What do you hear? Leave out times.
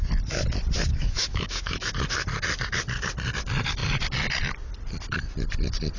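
French Bulldog breathing noisily close to the microphone, a rapid string of short snuffles and grunts, the typical noisy breathing of a flat-faced breed.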